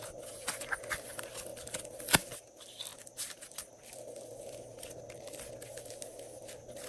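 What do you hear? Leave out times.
Hands squeezing, kneading and pulling apart soft modelling clay, making small sticky tearing and crackling sounds with scattered sharp clicks.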